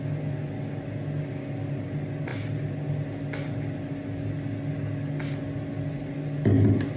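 Three short hissing sprays from a Nuxe pump spray bottle, about two, three and five seconds in, over a steady low hum in the room. A single loud thump comes near the end and is the loudest sound.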